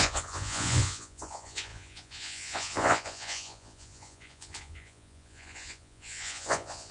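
Pages of a paperback colouring book being turned by hand: faint paper rustles and slides, several short ones with quiet pauses between, the loudest right at the start.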